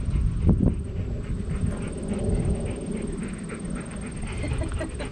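English Labrador panting in quick, short breaths, over a steady low rumble of wind on the microphone, with a brief knock about half a second in.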